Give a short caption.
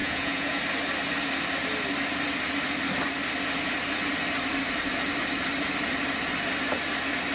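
Large bandsaw mill running, a steady mechanical drone of the motor and saw blade.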